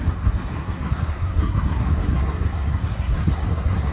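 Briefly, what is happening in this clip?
Wind buffeting the microphone outdoors: an irregular low rumble in gusts, over a faint steady hiss.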